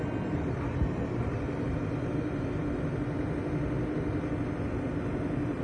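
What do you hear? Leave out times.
Diesel engine of a JCB 526 telehandler running steadily while the telescopic boom is lowered.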